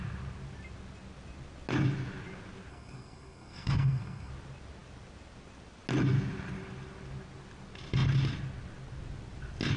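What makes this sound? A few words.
fireworks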